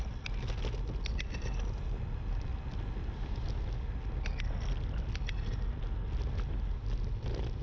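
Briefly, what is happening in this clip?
Steady wind rush over the microphone and road rumble from travelling along a road at speed, with scattered small ticks and knocks.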